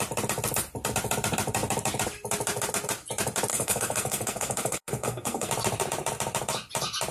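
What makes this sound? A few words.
touchpad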